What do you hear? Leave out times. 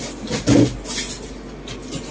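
A few sharp knocks and clatters from pet monkeys moving about and handling things.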